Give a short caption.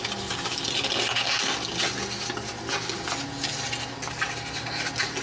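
Heavy paper being handled up close: a tabbed paper ring and paper disc turned and pressed together in the hands, with light rustling and a few sharp crackles.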